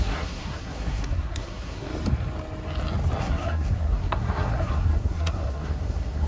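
Low, steady rumble of a vehicle's engine and tyres heard from inside the cabin while driving slowly.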